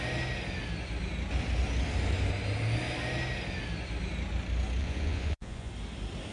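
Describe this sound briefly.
Motor vehicle traffic on a city street.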